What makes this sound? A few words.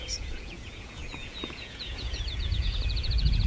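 songbird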